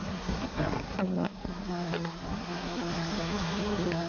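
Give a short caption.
Phantom 2 quadcopter's motors and propellers buzzing loudly as heard from its onboard GoPro, with wind on the microphone.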